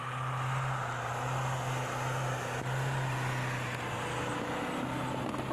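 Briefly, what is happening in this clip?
JAC T8 pickup's 2-litre turbo-diesel engine running steadily under load while the truck ploughs through deep snow, with a hiss of snow churned up by the tyres.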